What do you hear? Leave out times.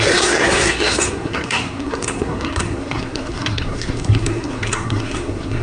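Close-up eating sounds of a man eating soaked rice (panta bhat) with mashes and fried fish by hand: wet chewing with scattered clicks and a few louder, short noisy bursts, over a faint steady hum.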